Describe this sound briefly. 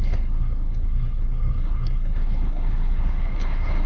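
Steady low rumble of road traffic.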